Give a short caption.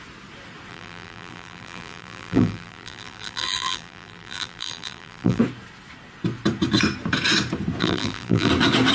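Metal parts being handled and fitted together as a homemade steel-tube belt-sander arm goes onto an angle grinder: scattered clicks and knocks with bursts of scraping and rubbing, and no motor running.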